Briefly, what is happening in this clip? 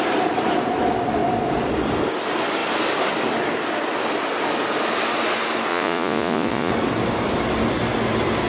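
New York City subway train running: a steady rumble and rail noise with a faint wavering whine.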